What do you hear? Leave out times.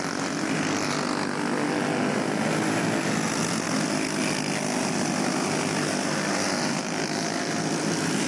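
A pack of racing karts with stock Briggs & Stratton Animal single-cylinder four-stroke engines, running flat out together at racing speed. It is a continuous, loud buzz of several engines at once, the pitch wavering up and down as karts pass and lift for the turns.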